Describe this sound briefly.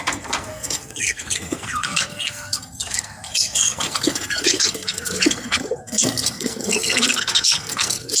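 Budgerigars chirping and chattering in short, scattered calls.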